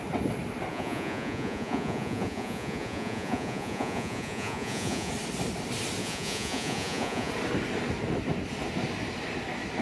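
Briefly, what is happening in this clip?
N700A-series Shinkansen bullet train arriving at a platform, its cars rolling past with steady running noise and repeated clacks of wheels over rail joints and points as it slows to a stop.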